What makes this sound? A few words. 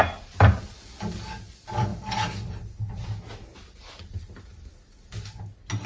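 spatula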